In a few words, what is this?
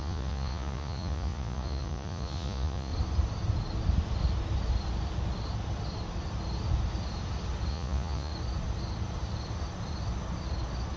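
cricket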